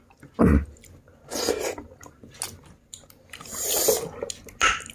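Chewing and eating sounds of someone eating soft dhido porridge by hand, with a loud thump a little under a second in and a sharp click near the end.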